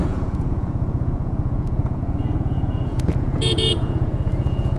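TVS Apache 160's single-cylinder engine running steadily under way, with a short horn toot about three and a half seconds in.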